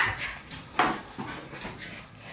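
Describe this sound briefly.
Shiba Inu puppies barking and yipping in play: several short barks spread over the stretch.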